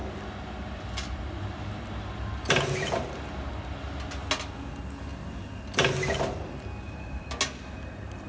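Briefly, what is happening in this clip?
Cable-tie barb inserting machine cycling.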